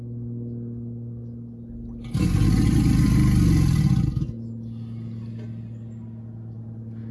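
American alligator giving one loud, rough, low bellow about two seconds long that starts and stops abruptly, over a steady low mechanical hum.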